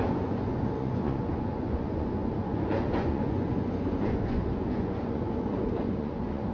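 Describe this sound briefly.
Keihan 800-series electric train running on street track, heard from the driver's cab.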